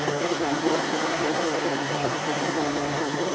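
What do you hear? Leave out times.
Aircraft cockpit noise in flight: a steady rush of air and engine drone with a constant low hum, heard from inside the aircraft.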